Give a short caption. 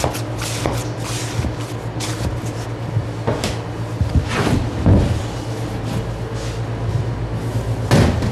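Plastic dough tub being handled on a steel worktable: scattered knocks and rustles.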